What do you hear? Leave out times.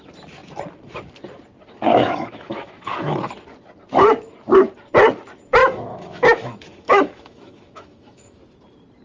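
Dogs at play.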